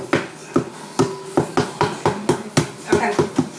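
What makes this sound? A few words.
tapping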